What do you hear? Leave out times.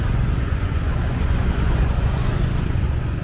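Road traffic heard from a moving vehicle.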